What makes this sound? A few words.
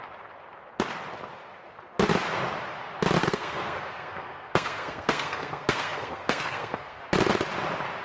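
fireworks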